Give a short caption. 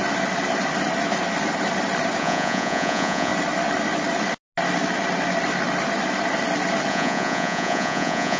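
Countertop blender motor running steadily, grinding soaked mung beans and rice in water into batter.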